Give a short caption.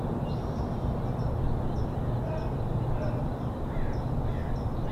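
Birds calling outdoors.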